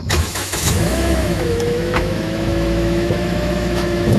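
Car engine starting on a freshly replaced battery: it catches within the first second, flares up and drops back to a steady idle. A louder low sound comes near the end.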